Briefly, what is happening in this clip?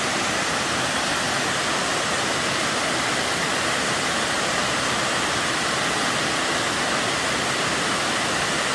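Waterfall rushing steadily.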